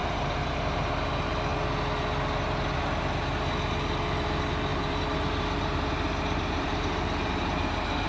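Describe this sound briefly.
John Deere 8245R tractor's six-cylinder diesel engine idling steadily, a low rumble with a faint steady high whine over it.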